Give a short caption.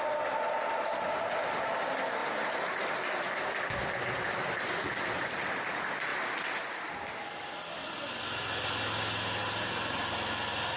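Ice rink ambience: many voices of players and spectators chattering together.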